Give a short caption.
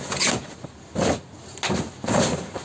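Laundry being handled and loaded into a front-loading washing machine: clothes rustling, with irregular soft knocks from the basket and the drum.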